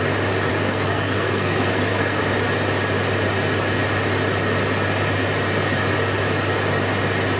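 Electrolux PerfectCare 600 front-loading washing machine running mid-programme: a steady hum and hiss with no change.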